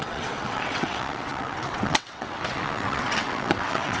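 Kick scooter wheels rolling over skatepark concrete: a steady rumble with scattered clacks, and one sharp click about two seconds in followed by a momentary drop in sound.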